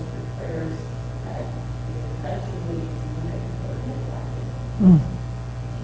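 Steady electrical mains hum, with faint, distant speech under it. About four and a half seconds in, a brief, louder voice sound falls in pitch.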